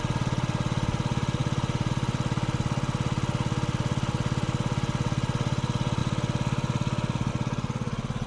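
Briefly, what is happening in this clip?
Yamaha JOG scooter engine idling steadily, running smoothly now that its clogged air cleaner has been replaced.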